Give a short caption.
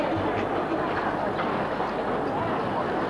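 A 15-inch gauge miniature steam train running along a station platform, with many people chattering.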